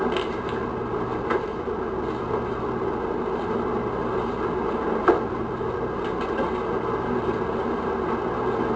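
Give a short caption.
Steady background noise with a faint low hum, broken by a few soft clicks now and then.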